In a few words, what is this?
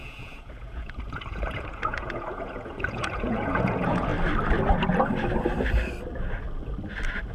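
underwater bubbles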